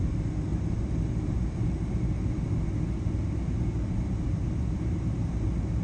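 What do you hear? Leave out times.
Boeing 767-300 cabin noise heard from a seat over the wing during the climb after takeoff. The jet engines at climb power and the rush of airflow make a steady, deep rumble with a hiss above it.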